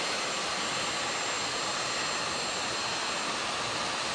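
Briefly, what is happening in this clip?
Dyson vacuum cleaner running steadily with a thin high whine, its hose and crevice tool sucking up tiny spilled glass beads.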